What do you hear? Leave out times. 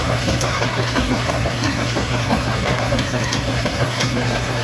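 Kenmore Ultra Fabric Care top-loading washer running with a KitchenAid Dual Action Agitator fitted: a steady motor hum with a fast, even mechanical rattle over it.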